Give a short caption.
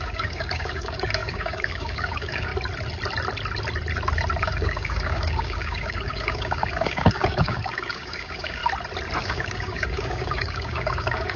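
Shallow, slow-moving woodland creek trickling steadily over rocks and a small cascade between boulders.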